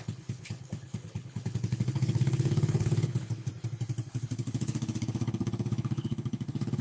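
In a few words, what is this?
motorcycle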